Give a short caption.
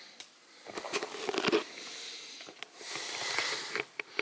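A person breathing and sniffing close to the microphone after a strenuous climb. The breathing comes in noisy stretches with small clicks and rustles of handling.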